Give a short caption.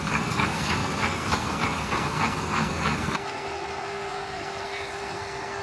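Combine harvester running while it unloads shelled corn into a trailer, a loud dense mechanical rattle.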